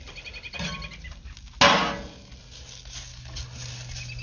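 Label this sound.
spatula on griddle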